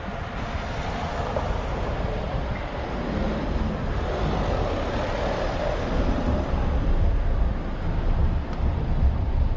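Steady city traffic noise: cars and vans idling and creeping in a queue close by, with a low rumble throughout.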